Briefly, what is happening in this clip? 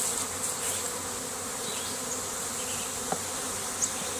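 Honeybee swarm buzzing steadily, the bees flying about after being shaken into a hive body, with a few short knocks scattered through.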